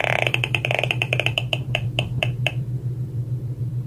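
Audio signal from a Gigahertz Solutions NFA 1000 field meter: rapid high ticking that slows into separate beeps and stops a little under three seconds in, as the measured electric field drops once the shielding blanket covers the power strip. A steady low hum runs underneath.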